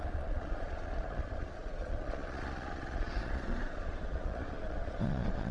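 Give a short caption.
Hero XPulse 200 motorcycle's single-cylinder engine running steadily as the bike rides along a wet gravel track, with a heavy low rumble.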